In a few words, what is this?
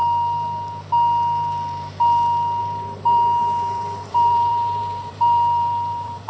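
crossing bell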